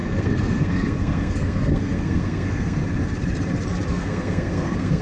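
Steady low engine drone with a constant pitch.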